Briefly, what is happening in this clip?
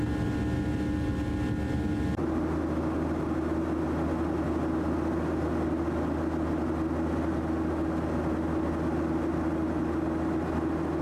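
Cabin noise inside a Boeing 737-800 in flight: the steady drone of its CFM56 turbofan engines and airflow, with a constant hum.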